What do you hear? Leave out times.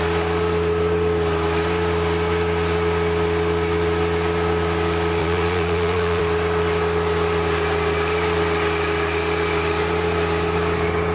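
Compact tractor engine running steadily under load as its rear-mounted stump buster blade rips a tree stump and roots out of the ground.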